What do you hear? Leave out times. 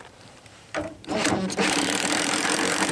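Makita cordless impact driver driving lag bolts through steel angle brackets into timber. It runs in a string of short bursts.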